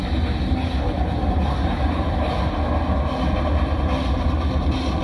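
Loud, steady low rumble from a passing sound-system truck, heavy bass from its speaker stacks together with the truck's own running. Near the end, brighter, higher sound comes in over the bass.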